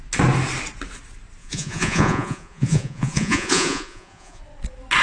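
Plastic lid of a salt tub being pried off and handled: a string of knocks and clatters, with a louder scraping rustle near the end.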